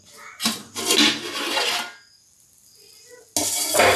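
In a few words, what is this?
pot lid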